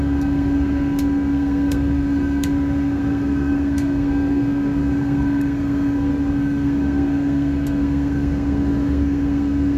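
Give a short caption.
Airbus A320's jet engines heard from inside the cabin during the climb after takeoff: a steady drone with a strong low hum, fainter higher tones above it and a low rumble.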